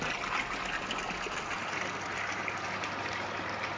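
Water pouring from a PVC pump discharge pipe and splashing into a tank: a steady, even rush of water, with a faint low hum underneath.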